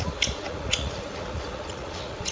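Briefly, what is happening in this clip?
A person chewing a mouthful of stir-fried noodles with the mouth closed, giving short wet mouth clicks at irregular intervals over a steady low hum.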